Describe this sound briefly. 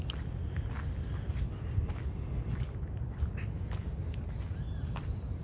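Footsteps crunching on a gravel road at a steady walking pace, over a steady high-pitched drone of rainforest insects.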